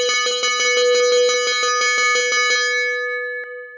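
School bell rung rapidly, about six strokes a second, signalling the end of class. The strokes stop near three seconds and the bell rings on, with one last single stroke shortly before the end.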